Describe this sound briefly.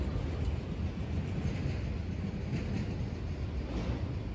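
Autorack freight cars rolling past: a steady rumble of steel wheels on rail, with clicks as the wheels pass over rail joints.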